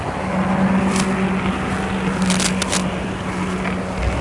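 N-scale model train running along its track, heard from a microcamera riding on board: a steady low hum under a hiss, with a sharp click about a second in and a quick run of clicks between two and a half and three seconds in.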